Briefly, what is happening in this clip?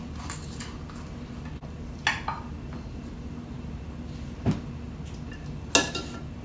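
Knife and fork clinking and scraping against a glass baking dish and a ceramic plate as a roast chicken is carved.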